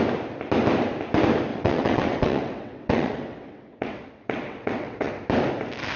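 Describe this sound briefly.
Aerial fireworks going off overhead.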